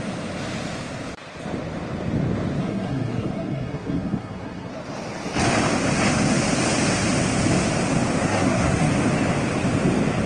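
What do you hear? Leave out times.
Heavy shorebreak waves crashing and surf washing, with wind buffeting the microphone.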